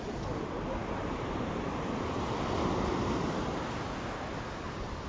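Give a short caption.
Small sea waves breaking and washing up onto a sandy beach.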